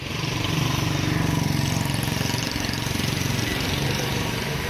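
An engine running steadily close by, with a fast even pulsing beat; it cuts off suddenly near the end.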